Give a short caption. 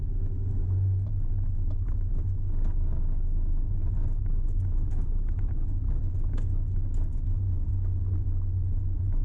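A vehicle driving slowly over a rough dirt track, heard from inside the cabin: a steady low engine and tyre rumble with frequent small rattles and knocks from the body on the bumps.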